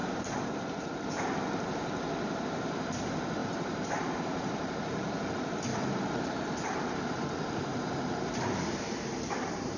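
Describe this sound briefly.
Toilet-roll and kitchen-towel wrapping machine running: a steady mechanical noise with frequent irregular clicks and knocks from its conveyors and wrapping mechanism.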